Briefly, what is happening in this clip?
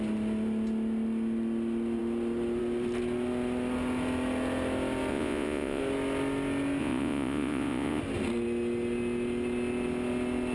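BMW 325i (E30) straight-six race engine heard from inside the cockpit at full throttle.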